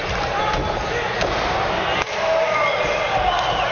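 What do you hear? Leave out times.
Wrestlers' bodies and feet hitting the ring canvas in several dull thuds, over the voices of spectators calling out around the ring.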